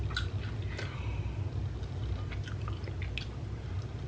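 A person chewing a small bite of butter-seared giant scallop, with soft wet mouth clicks scattered throughout, over a steady low hum.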